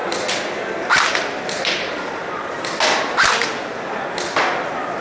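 Bolt AK-74 airsoft electric replica with heavy recoil system firing single shots, each a sharp crack. One comes about a second in, then two about half a second apart around three seconds in, with fainter clicks between.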